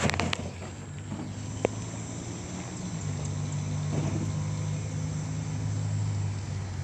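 Electric drivetrain of a Vaterra Ascender 1/10-scale RC crawler humming steadily under load as it climbs steep rocks, louder from about three seconds in and stopping near the end. Tyres and chassis knock on the stones in the first half-second, and once sharply about two seconds in.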